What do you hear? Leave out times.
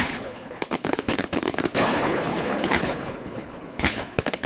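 Fireworks display: aerial shells bursting one after another over dense crackling from the stars.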